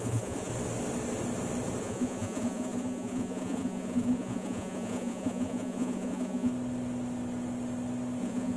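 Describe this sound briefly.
Beechcraft Bonanza V35B's six-cylinder engine and propeller droning steadily in the cabin during flight.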